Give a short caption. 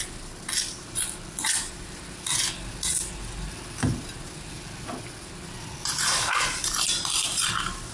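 Steel spoon stirring and scraping a thick sugar-and-lemon dough in a stainless steel bowl.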